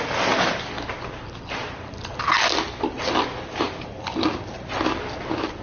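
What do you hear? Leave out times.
Close-miked crunching and chewing of raw vegetables.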